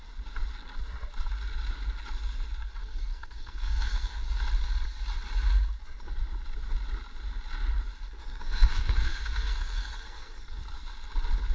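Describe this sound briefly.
Wind buffeting the action camera's microphone during a fast descent on snow, a heavy steady rumble.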